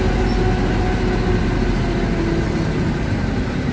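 Mercedes-Benz 1218 truck's diesel engine running steadily as the truck drives through town, a low, even drone.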